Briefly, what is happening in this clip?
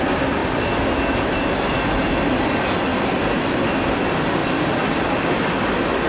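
Freight train of covered hopper and tank cars rolling steadily past at a grade crossing: loud, continuous wheel-on-rail rumble and rattle of the passing cars.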